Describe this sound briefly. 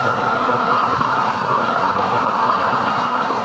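Pressure washer running steadily: a motor hum under the even hiss of the water spray, with a few faint ticks.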